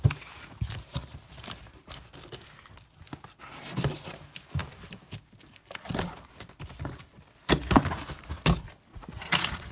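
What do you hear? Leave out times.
Cardboard shipping box being opened and unpacked by hand: tearing, rustling and crinkling of cardboard and packing material, with scattered knocks as items are handled.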